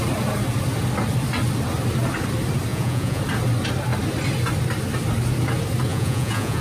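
Metal spatula scraping and clinking against a large wok as oyster omelette fries, in irregular strikes about once a second. Underneath runs a steady low roar.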